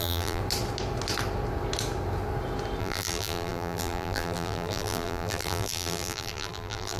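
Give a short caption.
Small toy packaging being handled and opened by hand: irregular crinkling and sharp clicks of plastic and cardboard.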